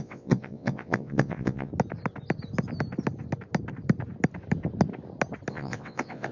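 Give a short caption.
Football being juggled in keepy-uppies: a long, even run of sharp thuds as the ball is struck off the foot again and again.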